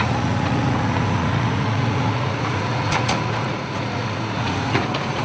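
Excavator engine running steadily with a light whine as its hydraulic grab moves over a pile of cut stones, with a few short sharp knocks.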